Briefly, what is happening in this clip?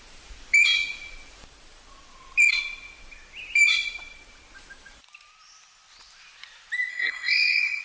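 Blue magpie calling.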